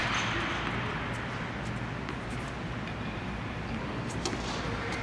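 Steady hum of the air-supported tennis dome's blower, with a faint knock about two seconds in and a sharp racket strike on a tennis serve near the end.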